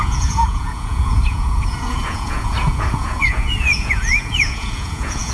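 Several short bird chirps, mostly in the second half, over a steady low rumble of outdoor ambience.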